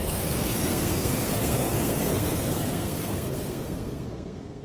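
Sea surf washing onto the beach: a loud rushing hiss that swells just after the start and fades away over the last second or so.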